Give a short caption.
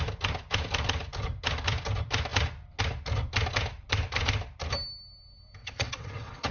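Olympia Splendid 33 portable manual typewriter being typed on steadily: rapid, crisp key and typebar strikes in runs with brief pauses.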